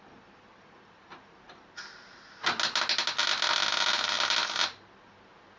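MIG welder laying a tack weld on thin steel body panel: a faint hiss, then a dense crackling arc for about two seconds that stops abruptly.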